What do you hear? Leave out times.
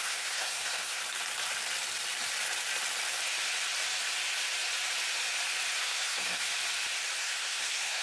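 Green beans sizzling as they stir-fry in oil in a hot nonstick wok, a steady high hiss that starts as the beans go into the pan, with a spatula stirring them through.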